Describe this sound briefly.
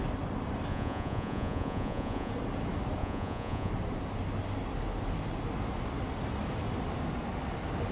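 A train running on the elevated railway tracks overhead: a steady low hum with city street noise and passers-by talking.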